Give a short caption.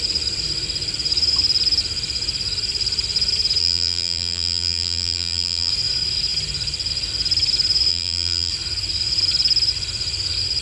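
Night chorus of crickets.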